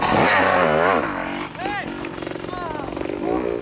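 A dirt bike engine revving, its pitch dropping and climbing again in the first second, then running on at a steadier speed, with people's excited voices over it.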